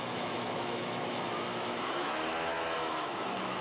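Small motor scooter engine running as it is ridden slowly along a narrow lane. Its pitch rises and falls once in the middle.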